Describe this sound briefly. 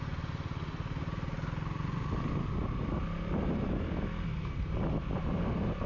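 Motorcycle engine pulling away and riding, heard from the rider's position.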